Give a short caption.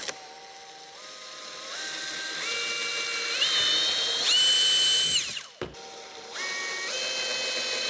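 Ridgid SubCompact brushless cordless drill boring small screw holes through the plastic wall of a toolbox, in about four separate runs. In each run the motor whine climbs in pitch in steps.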